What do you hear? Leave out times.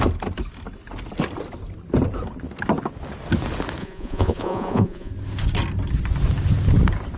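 Irregular knocks, thumps and clatter from someone moving about a bass boat's deck and handling fishing rods.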